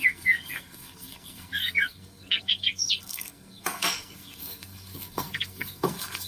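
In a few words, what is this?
birds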